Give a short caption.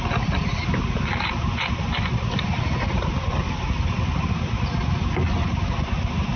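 Wind rumbling steadily on a phone microphone, with scattered faint clicks and rustles as baking soda is spooned through a plastic funnel into a balloon.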